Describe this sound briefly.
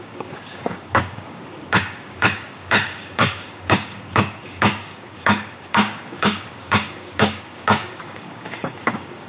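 Machete chopping green wooden poles.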